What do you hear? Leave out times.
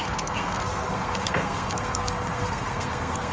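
Small clicks and light rustling of wires and push-on connectors being handled and plugged onto a winch solenoid's terminals, over a faint steady low hum.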